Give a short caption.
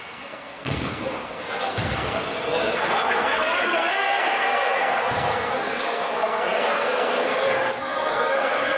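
Players' voices talking and calling out across a large gym hall, with a basketball bouncing now and then on the wooden court.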